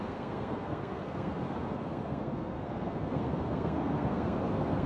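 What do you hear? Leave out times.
Steady rush of wind buffeting the microphone over tyre and road noise from a 2002 BMW E46 330Ci cruising, rising and falling a little with speed.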